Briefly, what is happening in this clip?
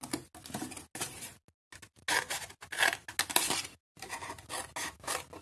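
Scissors cutting cardstock in a series of short snips with brief pauses, with the sheet rustling as it is turned between cuts.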